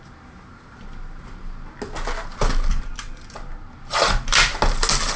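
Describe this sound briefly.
Hockey card packs and a cardboard blaster box being torn open and handled.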